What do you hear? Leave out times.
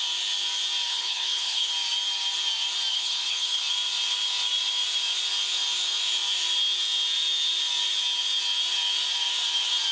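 Angle grinder running steadily with a high whine, its paint removal disc worked against a steel pipe to strip the paint to bare metal.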